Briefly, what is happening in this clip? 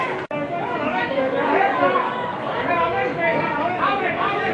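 Many voices chattering and calling out at once, overlapping so that no single speaker stands out: players and people on the sideline of a flag football game.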